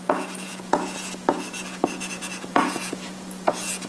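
Handwriting on an iPad touchscreen: about six sharp, irregular taps and clicks of the writing tip striking the glass as a word and a line are written, over a faint steady hum.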